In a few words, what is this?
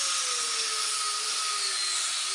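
angle grinder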